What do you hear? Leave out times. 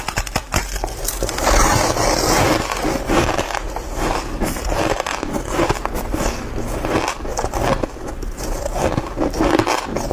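Frozen sweet ice cake being bitten and chewed close to the microphone: a dense, irregular run of crisp crunches and crackles.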